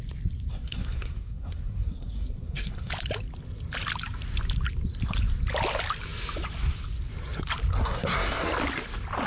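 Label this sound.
water splashing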